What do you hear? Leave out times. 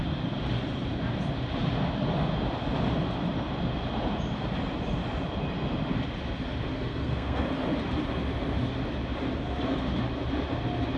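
Electric commuter train running at speed, heard from inside the front car: a steady noise of wheels on the rails, with a faint high steady tone through it.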